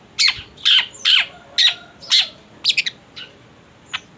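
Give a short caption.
Long-tailed shrike singing: volleys of short, sharp, high chirps broken up by scratchy chattering phrases, in bursts with short pauses between them.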